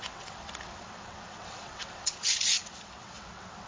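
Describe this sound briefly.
A small socket ratchet clicking in several short spells as a nut on the ignition coil is worked, with lighter clicks of tools and wiring being handled in between.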